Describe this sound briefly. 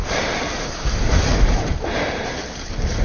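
Thin plastic bags crinkling and rustling as they are handled, over a low rumble.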